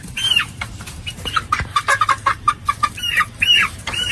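Two-month-old chicks peeping, several short rising-and-falling calls, with a quick run of lower, clucking notes in the middle.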